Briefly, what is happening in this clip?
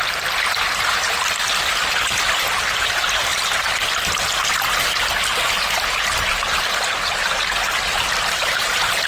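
Water running steadily with a continuous rushing hiss.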